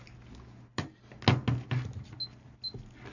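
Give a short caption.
Handling noises on a desk: a series of sharp knocks and clicks with rustling as a plastic-sheathed foil battery cell and a pocket multimeter are picked up, moved and set down, over a faint steady low hum.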